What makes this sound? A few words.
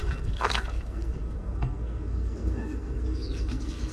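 fish splash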